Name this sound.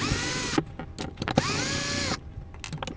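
drill driver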